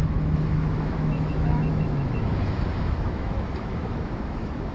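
Wind rumbling on the microphone over open water, with a steady low hum that drops slightly in pitch a little over two seconds in.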